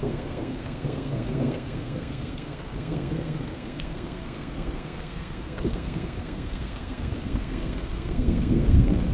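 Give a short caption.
Moderate thunderstorm: thunder rolling in long low rumbles over steady rain.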